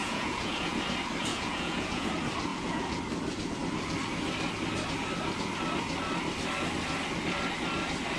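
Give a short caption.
Rotary milking parlour machinery running steadily: a continuous mechanical rumble with a dense patter of small clicks and a faint steady hum.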